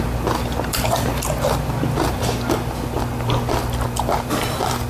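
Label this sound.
chewing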